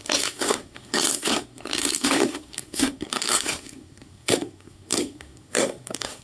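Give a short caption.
Thick slime being stretched, torn apart and pressed by hand, giving irregular runs of short sticky snaps and pops.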